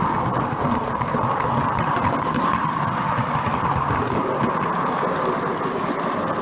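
Model train rolling along the layout track, heard from a small camera riding on the train: a steady running hum with sharp clicks as the wheels cross rail joints and points, most of them between about one and three seconds in and a few more a little later.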